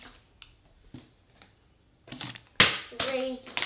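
A flipped plastic water bottle lands with a sharp clack about three seconds in, the loudest sound. A lighter knock comes about a second in. A child's voice counts "three" right after the landing.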